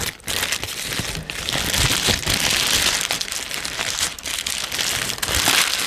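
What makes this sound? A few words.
burger wrapper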